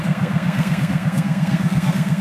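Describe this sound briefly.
ATV engine idling steadily with an even, rapid pulse, the quad sitting bogged down in a mud hole.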